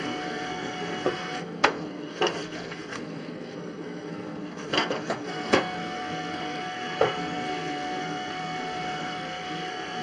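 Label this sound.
electrical hum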